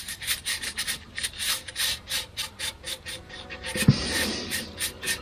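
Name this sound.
paintbrush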